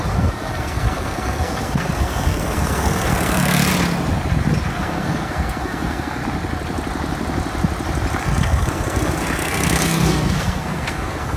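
Engine of a moving vehicle running steadily on a dirt road, with rattling. Two louder rushes of noise come about four and ten seconds in.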